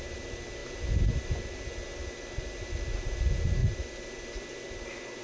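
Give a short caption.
Cordless drill boring holes into the wooden frame of a raised bed.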